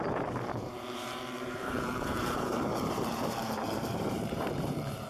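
The four 35cc petrol engines of a large radio-controlled Super Constellation scale model droning together as the plane makes a low pass, their pitch dropping slightly as it goes by.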